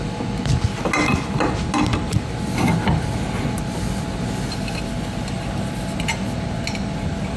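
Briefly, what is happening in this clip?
Scattered metallic clinks and knocks of metal parts and tools being handled around a scooter's engine case.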